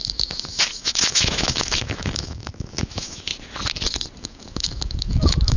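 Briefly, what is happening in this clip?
Thin plastic water bottle crinkling and crackling as it is handled and drunk from: a run of sharp crackles.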